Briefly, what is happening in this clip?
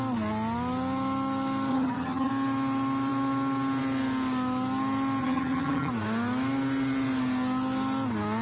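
Snowmobile engine held at high revs at speed.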